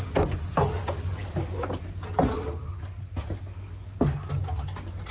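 Footsteps thumping up the folding metal entry steps and across the floor of a travel trailer, a few irregular knocks over a steady low hum.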